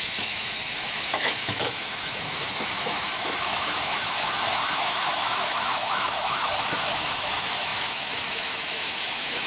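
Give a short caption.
Bean sprouts, greens and beef sizzling steadily as they stir-fry on a hot pan.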